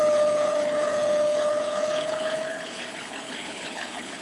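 KTMB Class 29 diesel locomotive's horn: one long, steady blast of about three seconds, starting sharply and fading away at the end.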